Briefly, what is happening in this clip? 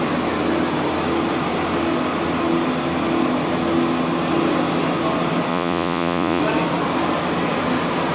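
Instant noodle production line machinery running: a steady mechanical hum and whir from the dough mixers and noodle-sheet rolling machine.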